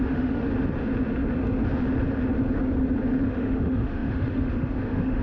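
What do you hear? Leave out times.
Electric unicycle riding on asphalt: wind rushing over the microphone, with the steady hum of the hub motor and tyre underneath.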